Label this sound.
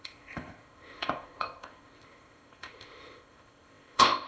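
hand tools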